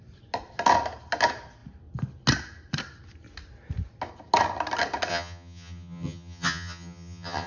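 VEX Tipping Point game rings being picked up off the floor and knocked together in the hand: an irregular string of light knocks and clatters, about one or two a second.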